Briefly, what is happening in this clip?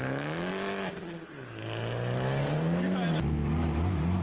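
Modified car engines revving hard as cars pull away, climbing in steps through the gears.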